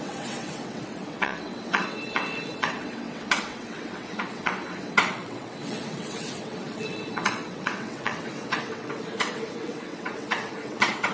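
Chalk tapping and scratching on a chalkboard in short, irregular strokes as a word is written, with a few brief high squeaks.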